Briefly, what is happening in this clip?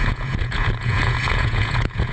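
Skis sliding fast over snow, heard from a camera mounted on the ski: a steady rushing scrape with dense rattling and a constant low rumble.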